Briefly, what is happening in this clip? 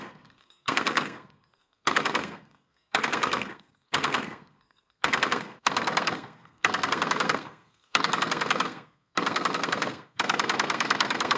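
Belt-fed Browning M1919 machine gun in .308 firing about a dozen short bursts of rapid shots, each trailing off in echo.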